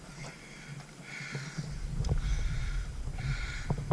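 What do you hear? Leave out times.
Footsteps crunching on a gravel dirt road, with wind rumbling steadily on the microphone.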